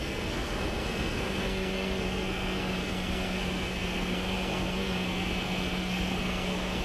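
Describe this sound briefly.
VW Fun Cup race car's engine heard from inside the cabin at full throttle.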